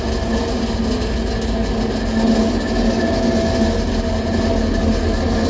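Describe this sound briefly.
Battery-powered fuel priming pump of an EMD SD38-2 locomotive running, a steady hum with a constant low whine, priming the diesel engine's fuel system before cranking.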